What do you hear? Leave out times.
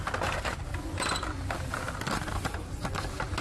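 Plastic blister-packed die-cast car cards clicking and clacking against one another and the metal display pegs as a hand flips through them. The clicks are short and irregular.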